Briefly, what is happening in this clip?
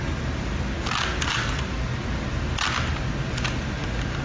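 A plastic 3x3 Rubik's cube being turned by hand. The layers snap round in irregular sharp clicks, a few louder clacks among softer ticks.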